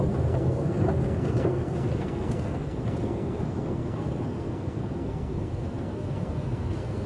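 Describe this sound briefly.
Escalator machinery running with a steady low rumble, with scattered light clicks and taps from the moving steps and footsteps.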